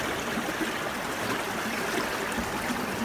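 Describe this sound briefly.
Small forest brook running and trickling beneath shelves of ice: a steady, even rush of flowing water.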